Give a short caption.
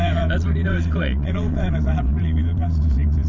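The turbocharged five-cylinder engine of a Stage 3 Audi RS3 saloon, heard from inside the cabin.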